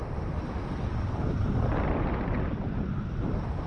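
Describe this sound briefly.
Wind rushing over the microphone of a camera on a paraglider in flight.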